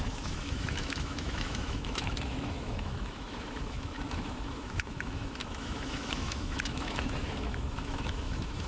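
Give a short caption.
Mountain bike riding fast downhill on a dirt trail: a steady rumble of tyres and rushing wind on the microphone, with frequent sharp clicks and rattles from the bike over bumps.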